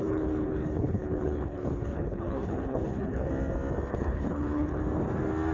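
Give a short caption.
Kawasaki Ninja 250R's parallel-twin engine pulling the bike along, its pitch climbing and falling with throttle and stepping sharply at several gear changes. Wind rushes over the microphone underneath.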